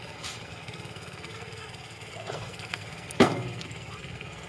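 Excavator's diesel engine idling steadily, with one loud sharp knock about three and a half seconds in.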